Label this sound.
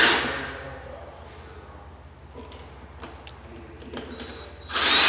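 cordless drill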